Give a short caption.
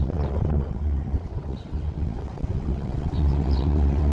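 City street traffic noise, a steady hum of passing vehicles.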